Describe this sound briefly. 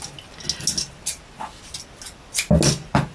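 Hands handling embroidery thread and scissors on a craft table: light rustles and small clicks.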